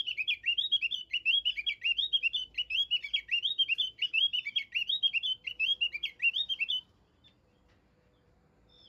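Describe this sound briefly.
Female opior (Javan grey-throated white-eye) calling.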